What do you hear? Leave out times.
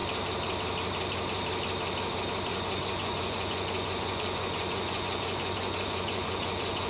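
Diesel locomotive engine idling at standstill: a steady, loud, unchanging run.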